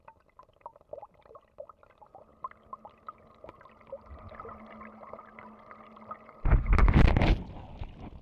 Filotas, Greece - Underwater
Recording with aquarian h2
Περιφέρεια Δυτικής Μακεδονίας, Αποκεντρωμένη Διοίκηση Ηπείρου - Δυτικής Μακεδονίας, Ελλάς, January 2022